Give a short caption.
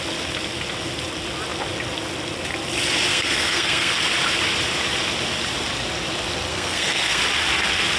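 Gai tod, marinated chicken pieces, deep-frying in a large wok of hot oil.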